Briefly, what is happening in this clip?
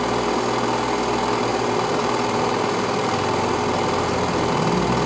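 Film projector running steadily with a constant mechanical whirr and clatter.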